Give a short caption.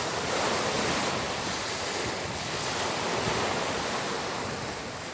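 Small sea waves breaking and washing up a sandy beach: a steady surf hiss that swells and eases with each wave, with three louder breakers along the way.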